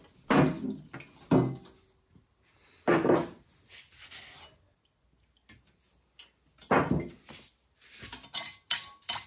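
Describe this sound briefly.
Cast-iron drill press parts and hand tools being handled on a workbench.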